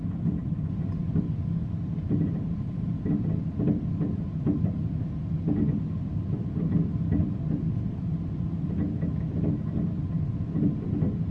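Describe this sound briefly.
Distant fireworks display.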